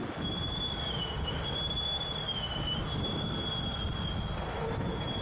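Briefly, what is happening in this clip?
Rail train of flatcars loaded with welded rail rolling past, its wheels squealing in two steady high tones that now and then dip and recover, over a continuous low rumble. Wind buffets the microphone.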